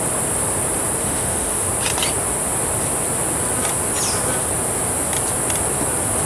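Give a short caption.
Tropical rainforest insect chorus: a steady, high-pitched, unbroken drone.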